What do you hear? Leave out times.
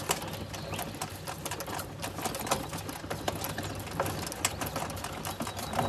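Seed meter and chain drive of an Allis-Chalmers corn planter row unit run through a test, clicking and rattling quickly and steadily, over a low steady hum. This row unit has been under-seeding, dropping about 20 seeds in 32 feet.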